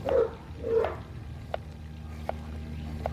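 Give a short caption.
Chef's knife slicing a cucumber on a wooden cutting board.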